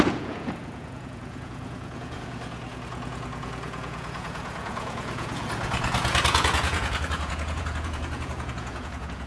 Fireworks sound, On the streets of a small village
Zoom H6 MS
Changhua County, Taiwan